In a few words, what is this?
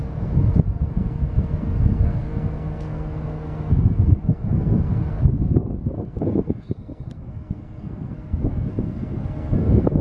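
fire truck engine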